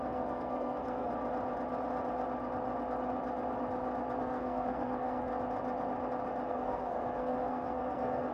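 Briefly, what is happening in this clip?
Buss Model 44 40-by-8-inch planer running with no wood in it: a steady whir of the 30 hp main motor and four-knife cutterhead, with several held tones, while the motorized bed raise is engaged and the table climbs.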